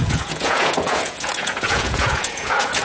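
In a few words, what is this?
dog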